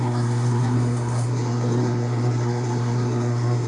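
Atlas 12-inch lathe running steadily as a large center drill in the tailstock chuck cuts into the end of a spinning stainless steel bar, lubricated with plenty of oil. The sound is a steady low hum with a constant higher whine over it.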